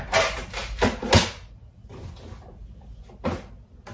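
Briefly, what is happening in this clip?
Household objects being picked up, moved and set down while a desk and shelf are cleared and wiped: irregular knocks and clunks.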